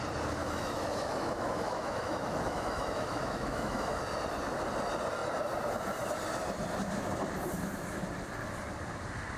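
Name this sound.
passenger train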